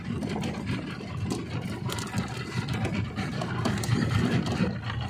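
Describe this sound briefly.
Suzuki outboard motor running steadily at low trolling speed, with scattered light clicks and knocks.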